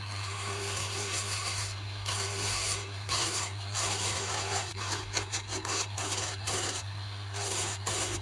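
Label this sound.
wood lathe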